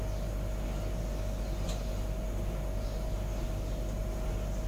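A steady mechanical hum with a constant thin whine over it, even throughout; a single light click about two seconds in.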